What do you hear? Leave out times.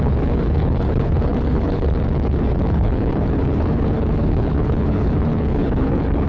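Small drone's electric motors and propellers running loud and steady, recorded close up by the drone's own camera, the buzzing pitch drifting slightly up and down.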